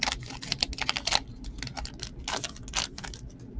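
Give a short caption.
A stack of trading cards being flipped through by hand.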